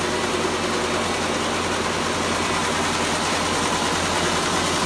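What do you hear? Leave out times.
Richpeace multi-head quilting and embroidery machine running, its needle heads stitching a diamond quilting pattern into a mattress topper: a steady mechanical sound with a fast, even rhythm.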